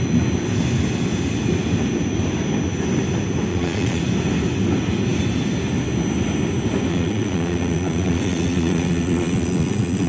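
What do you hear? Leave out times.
Passenger train of PKP Intercity and České dráhy coaches rolling past, a steady rumble of wheels on the rails.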